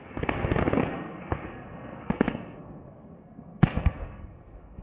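Fireworks salute going off: a quick run of bangs in the first second, then single sharp bangs about two and a half and four seconds in, with a long rumbling echo dying away between them.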